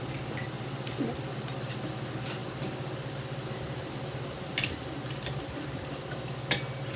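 Scattered light clicks and taps while a child eats, about half a dozen over several seconds, the sharpest two about four and a half and six and a half seconds in, over a steady low hum.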